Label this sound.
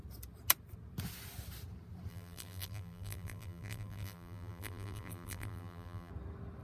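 truck engine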